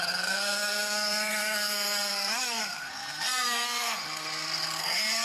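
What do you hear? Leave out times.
Carson Specter 1:8 RC car's small glow-fuel two-stroke nitro engine running at high revs while driving, its buzzing pitch rising and falling many times as the throttle is opened and closed.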